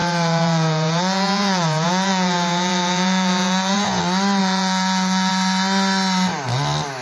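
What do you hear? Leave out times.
Zomax ZM-6010 59 cc two-stroke chainsaw cutting through a palm trunk at full throttle, its pitch dipping and recovering again and again as the chain loads up in the cut.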